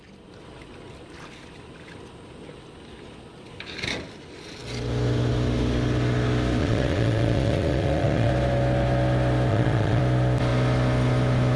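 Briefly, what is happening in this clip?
Outboard motor of a small aluminium tinny running steadily at speed.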